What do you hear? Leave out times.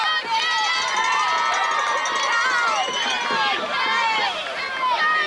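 Football crowd in the stands shouting and cheering, many voices overlapping without a break.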